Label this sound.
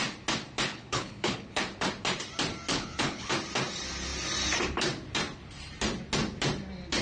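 hammer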